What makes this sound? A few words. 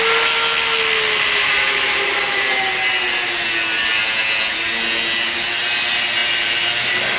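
angle grinder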